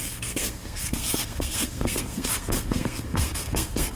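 Marker writing on a flip-chart pad: a run of short, irregular scratchy strokes, with a couple of light taps a little over three seconds in.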